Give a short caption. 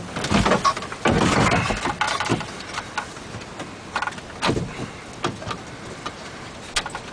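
Hands working in a 2012 Chevrolet Silverado's centre dash: scattered plastic clicks, knocks and rattles as the factory radio assembly is pulled out and the replacement navigation unit is set into the opening.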